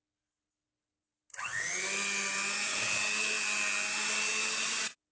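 Electric hand mixer running with its twin beaters in cake batter, mixing in flour and milk. The motor spins up with a rising whine about one and a half seconds in, runs steadily, and cuts off abruptly near the end.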